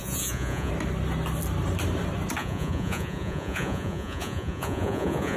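Large knife cutting steaks off a big fish on a wooden chopping block: irregular sharp knocks as the blade chops through and hits the wood, over a steady low rumble of engines and market noise.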